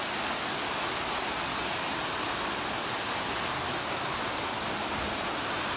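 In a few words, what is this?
fountain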